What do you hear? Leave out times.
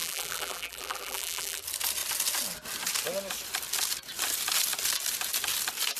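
Dry split reed strips clicking, snapping and rustling as they are handled and woven by hand into a reed mat, with sharp clicks scattered throughout.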